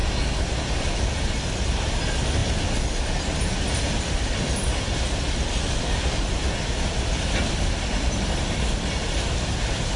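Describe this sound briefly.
Goods train of covered wagons rolling past: a loud, steady rumble of wagon wheels running on the rails.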